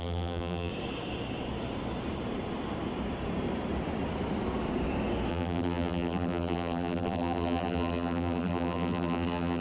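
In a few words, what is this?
subway train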